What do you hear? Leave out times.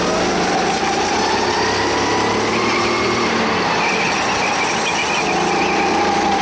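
Go-kart engine heard from the driver's seat, its pitch repeatedly rising and falling as the kart speeds up out of corners and slows into them.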